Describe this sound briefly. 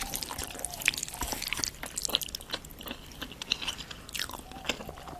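Close-miked eating of thick jajangmyeon noodles in black bean sauce: chewing and mouth sounds in a dense run of short clicks.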